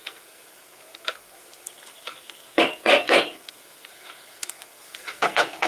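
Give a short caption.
Small hammer tapping small nails through round wooden discs into a pine board: several short bursts of quick strikes.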